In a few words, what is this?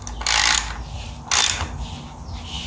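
ratchet wrench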